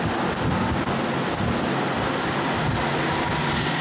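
Steady background noise with a faint low hum and a few faint clicks in the first two seconds.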